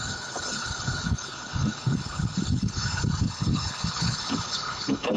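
A hand-held hacksaw blade sawing through the wall of a plastic water tank, in quick back-and-forth strokes, about three to four a second.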